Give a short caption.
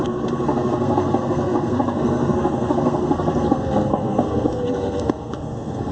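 Brastemp BWL11 top-load washing machine spinning its basket.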